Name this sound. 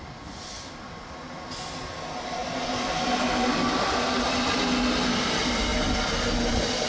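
freight train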